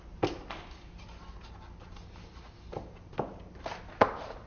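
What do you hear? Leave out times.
Scattered clinks and knocks of tools and bike parts being handled during a mountain bike build, about a dozen at irregular intervals.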